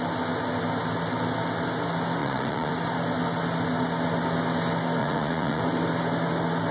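Steady background hiss with a low, even hum, and a brief louder rush of noise near the end. No sound from the hawk stands out.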